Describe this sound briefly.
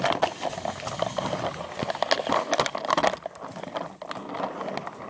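Rattling and scraping of something travelling along a homemade wooden toy roller-coaster track, many quick clicks as it goes over the slat rungs.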